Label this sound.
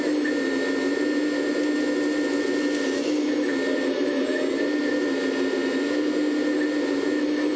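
hydraulic pump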